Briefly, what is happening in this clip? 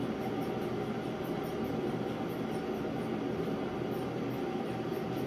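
Portable propane shop heater running: a steady, even noise with a faint constant hum.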